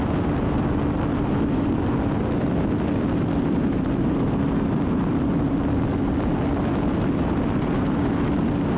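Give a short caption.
Suzuki GSX-R motorcycle cruising at a steady speed.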